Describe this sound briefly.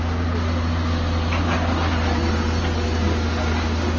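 Komatsu PW180 wheeled excavator's diesel engine running steadily and loudly while it works.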